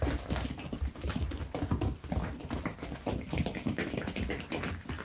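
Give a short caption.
Toy Poodle puppies' paws pattering and scuffling, with many light, irregular taps of claws.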